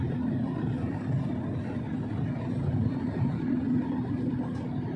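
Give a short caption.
Airliner cabin noise in flight.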